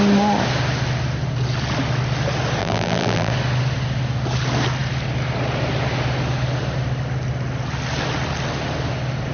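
Calm sea waves washing steadily, with a steady low hum underneath.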